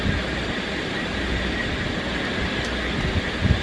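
Steady background hiss with a low hum: room tone in a pause between words, with a soft low knock near the end.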